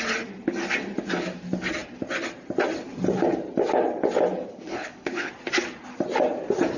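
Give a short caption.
Cake batter being scraped out of a plastic mixing bowl into a plastic microwave rice maker with fingers and a wooden spoon.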